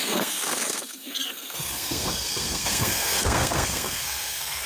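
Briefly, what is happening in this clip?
Pressure-washer jet spraying a bicycle: a steady hiss of high-pressure water.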